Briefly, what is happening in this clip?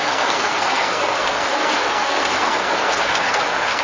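Steady rain falling on a surface: an even hiss dotted with the ticks of single drops.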